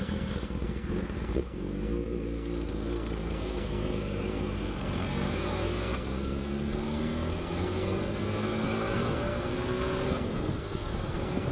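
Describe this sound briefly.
Motorcycle engine heard from the rider's seat, accelerating up through the gears.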